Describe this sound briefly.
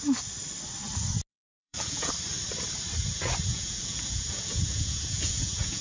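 Outdoor ambience: a steady high insect drone over a low, uneven rumble.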